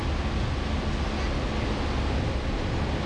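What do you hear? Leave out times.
ZR2 Bison pickup driving over soft beach sand: a steady low rumble of engine and tyres, with wind buffeting the microphone.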